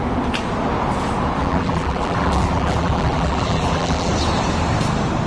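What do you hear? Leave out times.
Portland MAX light rail trains standing at a station platform: a steady hum and rumble from the trains with outdoor noise, and scattered light clicks.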